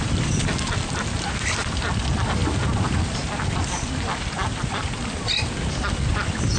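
Ducks quacking off and on, over a steady low rumble.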